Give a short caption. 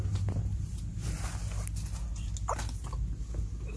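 Steady low hum of a car's engine idling, heard from inside the cabin, with scattered small clicks and clothing rustles.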